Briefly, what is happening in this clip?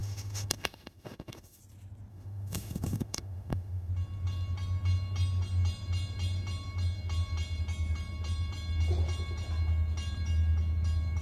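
An EMD SD40-2 diesel locomotive, with its 16-cylinder two-stroke engine, approaching. Its deep engine rumble grows steadily louder as it nears.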